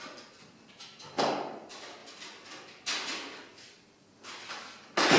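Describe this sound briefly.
Three sudden bangs.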